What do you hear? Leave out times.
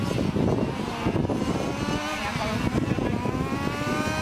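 Engines of several radio-controlled racing cars revving on a track, their overlapping pitches rising and falling as the cars accelerate, brake and pass.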